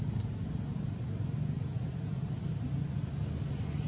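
Steady low rumble of an idling engine with no breaks, and a thin, steady high-pitched whine above it.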